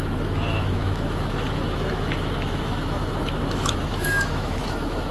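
Rainy city street ambience: a steady hiss of rain and wet traffic over a low steady hum, with scattered light ticks.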